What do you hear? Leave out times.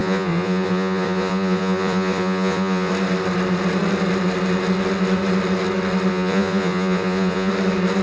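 Camera drone's electric motors and propellers humming steadily in flight.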